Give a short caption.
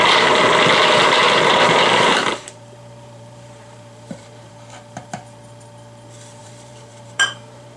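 Food processor cutting cold butter into flour for pie dough.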